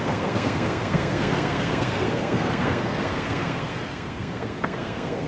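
Even rustling and shuffling noise of a church congregation settling between readings at Mass, with a few faint knocks.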